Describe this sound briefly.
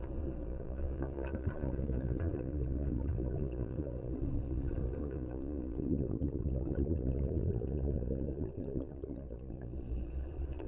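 Underwater sound in a shark cage: a steady low rush of water.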